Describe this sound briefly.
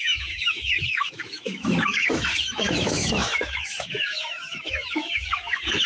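Chickens clucking and calling throughout, with short high cries.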